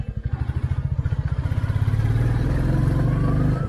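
Motorcycle engine running with a rapid even beat at low speed, the revs climbing in the second half with a faint rising whine, then easing briefly near the end.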